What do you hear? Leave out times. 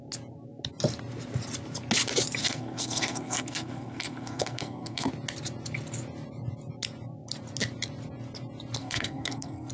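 Small sheet of paper being folded and creased by hand into a tiny origami boat.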